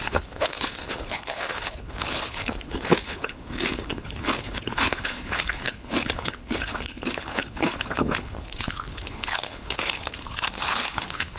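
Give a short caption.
Close-miked biting and chewing of a crisp-crusted McDonald's raspberry cream cheese pie: a dense run of crackly crunches from the fried pastry shell with wet chewing in between.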